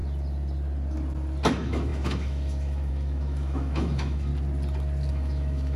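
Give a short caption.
Engine of a farm machine idling steadily in a low hum.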